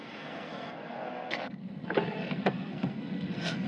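Steady low engine and road rumble of a 1959 Cadillac, heard from inside its cabin and growing slightly louder. A man briefly says "oui, oui" about one and a half seconds in.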